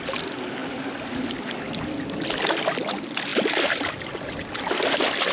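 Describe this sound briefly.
Water of a spring-fed trout stream trickling and splashing.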